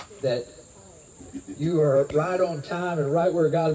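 A man speaking into a microphone, with a steady high-pitched chirring of insects behind his voice throughout.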